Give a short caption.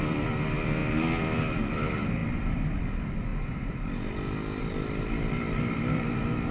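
Honda CRF250R dirt bike's single-cylinder four-stroke engine running under constantly changing throttle, with scattered sharp knocks and clatter.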